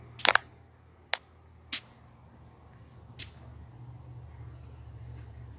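Several short, sharp clicks at uneven intervals: a quick double click about half a second in, then three single clicks over the next three seconds. A steady low hum runs underneath.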